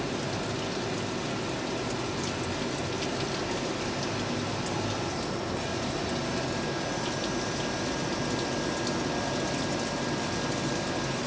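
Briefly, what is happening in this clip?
Star SR-32 sliding-head CNC lathe running a machining cycle, with coolant gushing steadily over the tooling. There is an even wash of noise and a few faint steady whines.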